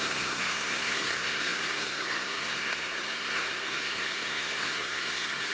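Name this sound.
firework fountain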